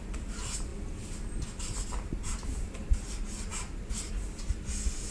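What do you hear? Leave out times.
Marker pen scratching on chart paper in a run of short, faint strokes as a word is written by hand.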